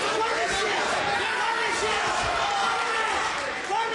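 A crowd of fight spectators and cornermen shouting and yelling over one another, with no single voice standing out. A short thump near the end.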